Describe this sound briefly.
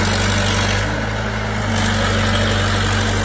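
Kato excavator's diesel engine running steadily as the machine crawls through a flooded paddy.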